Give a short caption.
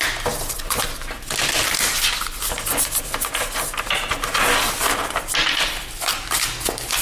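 A deck of tarot cards being shuffled by hand: a long, irregular run of quick card flicks and slaps as cards drop from one hand onto the pack in the other.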